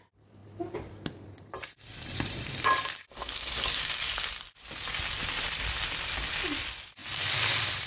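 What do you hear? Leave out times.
Chopped onions, garlic, ginger and green chillies frying in hot oil in a nonstick pan, sizzling as they are stirred with a spatula. The sizzle comes in several loud stretches that start and stop abruptly.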